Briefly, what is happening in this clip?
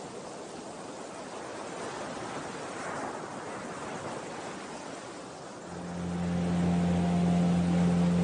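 Steady rush of rain and surf, swelling and easing gently.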